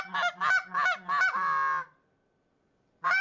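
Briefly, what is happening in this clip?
Canada geese honking and clucking in quick, overlapping runs.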